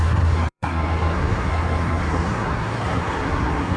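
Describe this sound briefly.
Heavy freeway traffic: a steady wash of tyre and engine noise.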